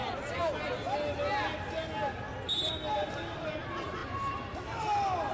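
Several voices shouting and calling over each other in a large, echoing arena, typical of coaches and spectators at a wrestling mat. A short, high referee's whistle blast comes about two and a half seconds in, stopping the action for a caution.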